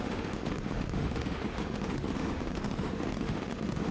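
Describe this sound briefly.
Aerial fireworks display: a dense, unbroken barrage of shell bursts and crackling, the bangs running together without a pause.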